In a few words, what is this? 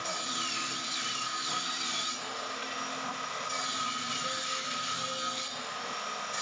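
table saw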